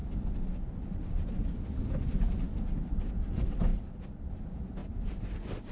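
Car on the move, heard from inside the cabin: a steady low rumble of road and engine noise, with a louder thump about three and a half seconds in.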